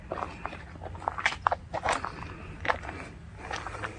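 Footsteps crunching on stony, gravelly ground: a string of faint, irregular crunches, over a low steady rumble.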